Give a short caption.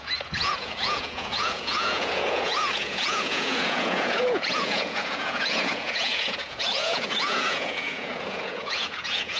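A brushless-converted Traxxas Rustler 4x4 RC truck driven hard on asphalt. High-pitched squealing and whine rise and fall in pitch with the throttle as the motor and tyres spin up and slide.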